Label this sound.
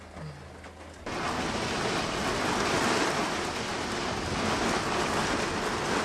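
rain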